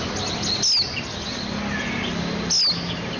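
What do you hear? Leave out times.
White-eye (pleci) calling.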